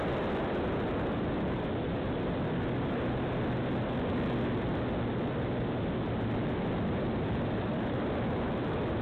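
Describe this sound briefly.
Multiplex FunCub model plane's electric motor and propeller running steadily, close to an onboard camera, mixed with heavy wind rush from flight, with a faint steady hum underneath.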